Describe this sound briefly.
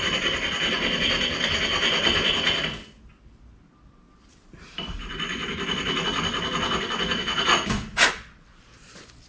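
The stem end of a Tecumseh engine's exhaust valve being ground on a grinding stone, a steady scraping in two stretches.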